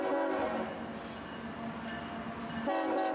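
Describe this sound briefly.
CSX freight locomotive horn sounding the grade-crossing signal: two long blasts, one short and one long. Underneath, the train's engine and the rumble of passing freight cars grow louder as the locomotives go by.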